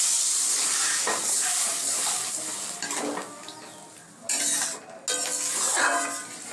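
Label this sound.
sizzling pan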